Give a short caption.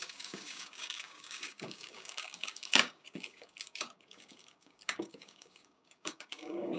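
Clear plastic stretch wrap on a cardboard box being cut and pulled off: irregular bursts of crinkling and tearing film, with scattered sharp clicks.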